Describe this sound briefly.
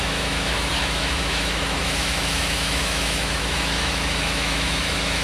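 Hot-water pressure washer spraying a dump truck's chassis: a steady hiss of the high-pressure jet over the even sound of an engine running underneath.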